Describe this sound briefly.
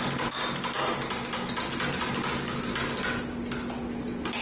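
Metal lathe running with a steady hum as a cutting tool chamfers the edge of a steel part, giving stretches of gritty scraping from the cut, separated by short pauses and a few sharp knocks.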